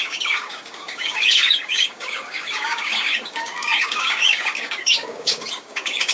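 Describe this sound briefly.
A flock of budgerigars chattering and squawking without pause. Frequent short clicks and occasional wing flutters are mixed in.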